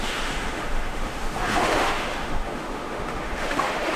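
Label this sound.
ocean waves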